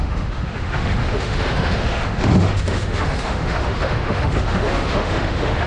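Water rushing and splashing along the hull of an RS600 sailing dinghy under way, with wind buffeting the microphone. The buffeting swells briefly about two and a half seconds in.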